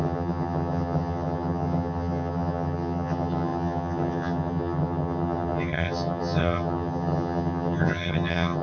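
Steady road and engine noise inside a car cabin at highway speed, with a low, constant drone. Voices call out briefly about two-thirds of the way in and again near the end.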